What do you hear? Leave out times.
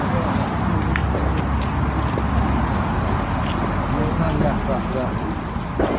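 Indistinct chatter of people gathering outdoors, with a steady low rumble and the rustle and clicks of a handheld microphone being carried along.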